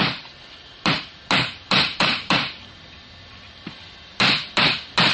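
Hammer driving a nail into a thin wooden board: six quick blows, a pause of nearly two seconds, then three more.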